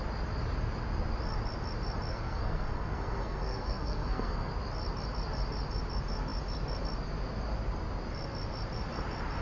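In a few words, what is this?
insects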